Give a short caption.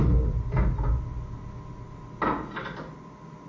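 Kitchen handling noises: scattered knocks and clunks of wood and kitchenware being picked up, moved and set down, in several clusters, with dull low thumps among them. A faint steady tone hums underneath.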